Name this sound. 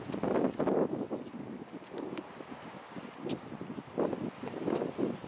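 wind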